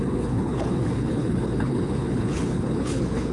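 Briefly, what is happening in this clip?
Portable butane stove burner running steadily under a saucepan, with faint scattered ticks and crackles as dried anchovies dry-roast in the hot, dry pan.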